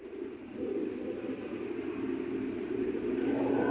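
A steady, low rushing noise of the open outdoors that starts suddenly and slowly grows louder.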